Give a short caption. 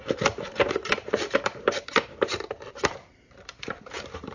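Crinkling, scraping and clicking of a cut-up for-sale-sign sheet wrapped around a transmission clutch piston, as hands press and work the piston down into its drum; the piston is not yet seated.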